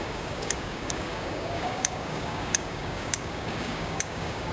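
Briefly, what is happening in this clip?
Kitchen scissors snipping through mantis shrimp shells: about ten sharp, crisp clicks at uneven intervals.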